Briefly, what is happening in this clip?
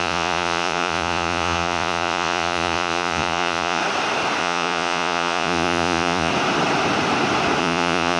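River water pouring over a low weir and churning into white water below it: a steady, even rushing.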